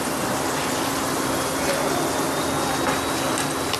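Thin potato slices deep-frying in hot oil in a kadai on a high gas flame: a steady sizzle with a few sharp crackles in the second half, the slices fried crisp like chips.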